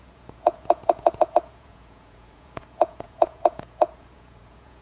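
Short clicks of typing on a tablet's on-screen Zhuyin keyboard: six quick key taps, then after a short pause four more.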